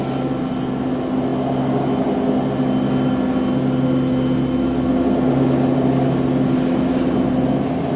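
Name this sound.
machinery hum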